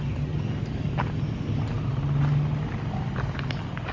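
A steady low rumble that swells slightly in the middle, with a few faint clicks.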